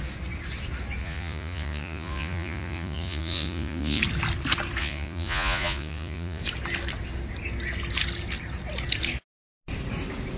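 Water sloshing and splashing in short bursts as a freshly caught fish is put into the water, over a steady low outdoor rumble. The sound drops out for a moment near the end.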